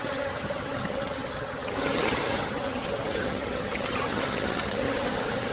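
Honeybees buzzing steadily from an open hive, a continuous hum, with a plastic bag rustling a few times as it is spread over the frames.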